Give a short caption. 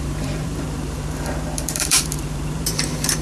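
Small clamps clicking and rattling as they are handled, fitted and screwed tight onto a violin's glued ribs and end block.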